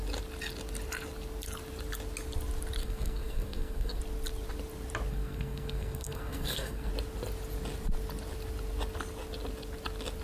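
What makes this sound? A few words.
chewing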